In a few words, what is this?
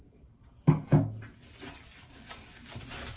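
thumps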